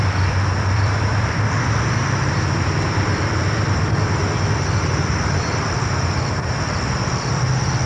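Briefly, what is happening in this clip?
Steady, high-pitched insect chorus, like crickets trilling, over a low steady hum.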